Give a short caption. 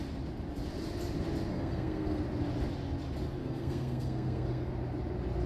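Inside a moving Scania K230UB single-deck city bus: its five-cylinder diesel engine runs steadily, its note rising and falling as the bus speeds up and changes gear, over road noise and rattling of the interior fittings.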